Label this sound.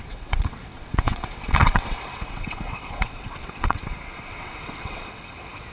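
footsteps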